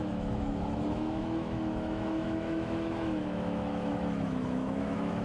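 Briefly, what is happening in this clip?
V8 muscle car doing a burnout: the engine held at high revs while the tires spin.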